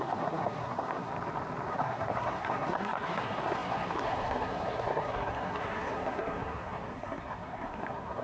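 SUV driving past on a gravel road: tyre noise and the crunch and tick of loose gravel, rising as it comes close about two and a half to three and a half seconds in, then fading away.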